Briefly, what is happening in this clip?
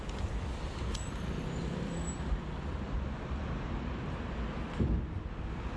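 Steady road traffic from cars and a bus crossing a road bridge, a continuous rumble with low engine tones.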